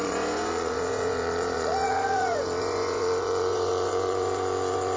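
Car engine held at steady high revs through a burnout, the rear tyre spinning in smoke. A brief rising-and-falling whoop comes about two seconds in.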